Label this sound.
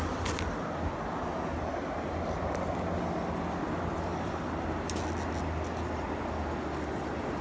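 traffic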